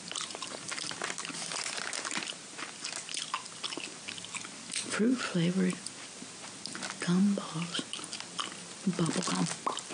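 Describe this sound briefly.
Bubble gum chewed close to the microphone.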